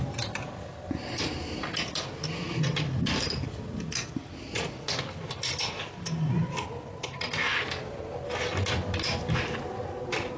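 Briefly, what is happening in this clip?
Small hard-plastic toy forks, knives and spoons clicking and clacking as they are set down one at a time on a table and on plastic plates, at an irregular pace with a few soft thumps in between.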